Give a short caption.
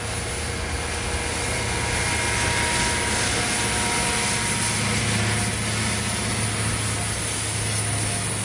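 A convoy of self-propelled railway maintenance-of-way machines approaching on the track, their diesel engines running with a low drone and their wheels rolling on the rails.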